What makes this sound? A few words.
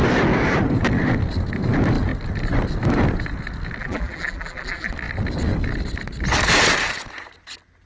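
wind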